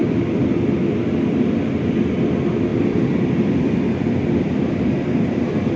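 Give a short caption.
Airbus A380's Rolls-Royce Trent 900 jet engines running at taxi power as the airliner rolls slowly toward the gate: a steady low rumble.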